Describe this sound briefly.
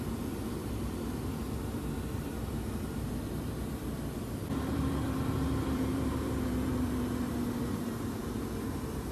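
Truck engine running steadily, a low drone whose pitch slowly rises and falls.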